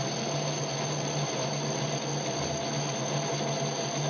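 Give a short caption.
Metal lathe running, its chuck spinning while a boring bar cuts inside the bore of a steel nut to recut a damaged thread. It gives a steady low hum under the cutting noise.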